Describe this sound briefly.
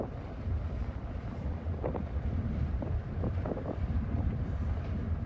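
Steady low rumble of a moving car heard from inside the cabin.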